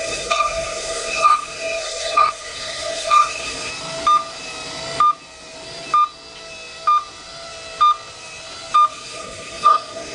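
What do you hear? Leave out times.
Snorkel Wildcat SL15 battery-electric scissor lift driving.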